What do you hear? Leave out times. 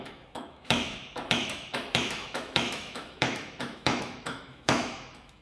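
Metal-on-metal clanks from a small jack being worked under the front hub to press the steering knuckle up onto the strut of a Peugeot Partner.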